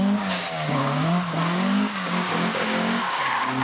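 Datsun 510's engine revving, its pitch rising and falling over and over under throttle, while the rear tyres squeal and scrub as the car slides sideways.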